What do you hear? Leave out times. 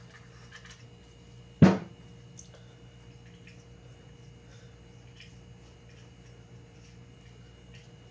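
Light clicks and small metal taps of threaded telescope-camera spacers being unscrewed and handled.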